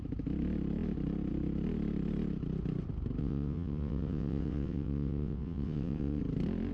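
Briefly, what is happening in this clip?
Honda CRF450R's single-cylinder four-stroke dirt-bike engine running steadily under throttle while riding over rocky trail.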